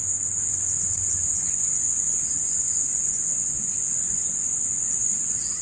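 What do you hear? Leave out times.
Steady, shrill drone of an insect chorus, unbroken throughout.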